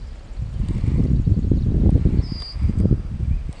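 Low, uneven rumbling handling noise close to the microphone as a baitcasting reel is cranked and the rod is worked to hop the lure. Two short, high chirps are heard, one at the start and one about halfway through.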